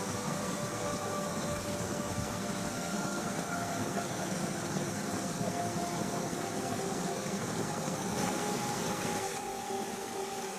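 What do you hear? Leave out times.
Small rocky stream running, water spilling over a low cascade between boulders into a pool: a steady rush with faint humming tones that slowly shift in pitch.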